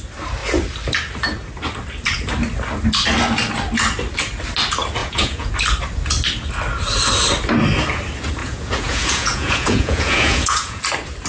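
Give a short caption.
Eating sounds of two people: chewing and slurping, with spoons and chopsticks clicking irregularly against bowls and a pan.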